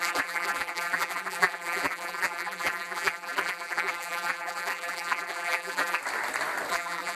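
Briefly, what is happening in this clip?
A large crowd applauding steadily, with voices mixed in.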